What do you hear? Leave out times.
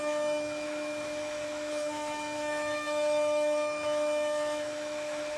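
CNC router spindle running at a steady high-pitched whine while its bit carves into a wooden board, the cutting noise swelling and easing as the tool moves along its path.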